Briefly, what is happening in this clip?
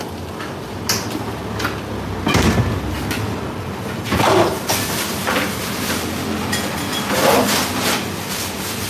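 Scattered knocks and clatter of people moving about a small room, a few sharp clunks standing out.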